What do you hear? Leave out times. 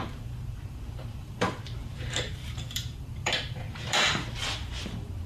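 Hand tools clinking and knocking against metal engine parts: irregular clicks and knocks.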